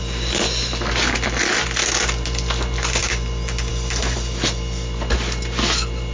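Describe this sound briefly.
Inflated vinyl cooler being handled: scattered crinkling and rubbing of the plastic.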